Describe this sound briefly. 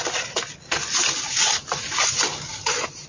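Hands working in wet mud and grass and handling a bamboo tube trap: an irregular run of short scrapes, crackles and rustles.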